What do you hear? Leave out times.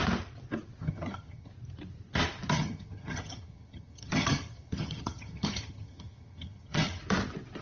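A partly filled plastic water bottle being flipped again and again and landing on a wooden floor.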